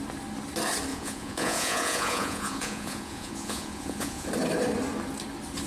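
Metal spoon scraping and knocking against a nonstick frying pan as thick semolina halwa is stirred and folded, in a few separate strokes with small clicks between.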